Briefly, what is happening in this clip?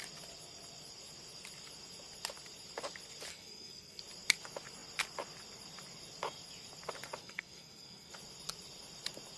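Insects chirring steadily in a high, even drone through forest ambience.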